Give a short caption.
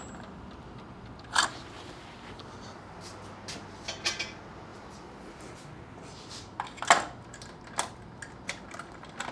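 Metal tools and hardware clinking: a dozen or so sharp, scattered clinks and rattles.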